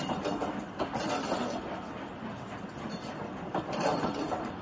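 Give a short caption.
Train of passenger coaches rolling past, the wheels clattering over the rail joints.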